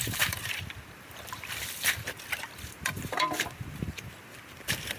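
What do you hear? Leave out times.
Slush and broken ice sloshing as it is scooped out of a freshly cut hole in lake ice.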